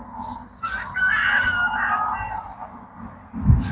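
A wavering, high-pitched animal call lasting about a second and a half, followed near the end by a low thump.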